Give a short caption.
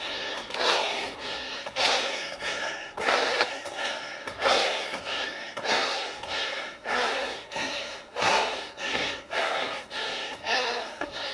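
A person panting hard and rhythmically, quick breath after breath, from the exertion of climbing a long, steep stairway on foot.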